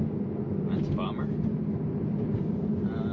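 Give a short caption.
Steady road and tyre rumble inside a moving Tesla's cabin at road speed.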